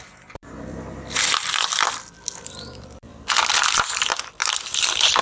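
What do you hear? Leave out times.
A car tyre rolling over and crushing wrapped sweets and wafer bars: crackling, crunching bursts of snapping wrappers and breaking contents, five separate times, with a low engine hum in between.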